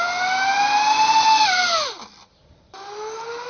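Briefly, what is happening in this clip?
DJI FPV drone's motors and propellers in turtle mode, spinning up to flip the upside-down drone back over.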